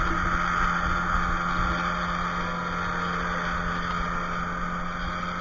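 Inflatable banana boat towed at speed behind a motorboat: steady rushing and splashing of water along the boat, with the steady drone of the towing motorboat's engine. A short click near the end.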